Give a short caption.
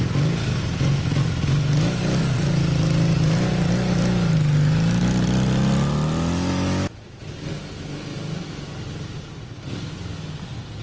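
Motorcycle engine running and revving as the bike rides, its pitch rising and falling with throttle and gear changes.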